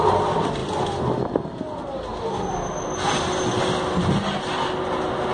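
City bus under way, heard from inside the passenger cabin: engine and drivetrain running, with a whine that slides down in pitch over the first two seconds and then a steady tone, plus one click about one and a half seconds in.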